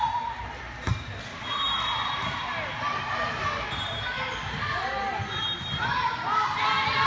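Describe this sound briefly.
Indoor volleyball rally in a large gym: players and spectators shouting and cheering.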